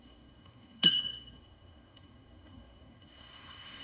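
A spoon clinks once with a short ring against the Instant Pot about a second in. Near the end a steady sizzle starts suddenly as yogurt goes into the hot oil and ghee in the pot on sauté mode.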